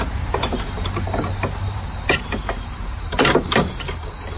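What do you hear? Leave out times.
Socket ratchet clicking in short irregular runs as the bolts of a horn bracket are loosened.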